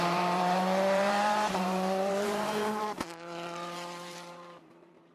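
Citroën DS3 WRC rally car's 1.6-litre turbocharged four-cylinder engine running hard at high revs, its pitch climbing. There is a sharp crack about two and a half seconds in, and then the engine note fades away as the car drives off.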